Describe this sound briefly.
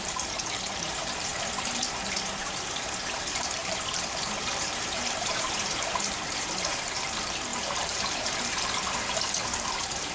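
Steady trickling and splashing of water in a large fish tank, with fine crackles throughout, as from the aquarium's circulation.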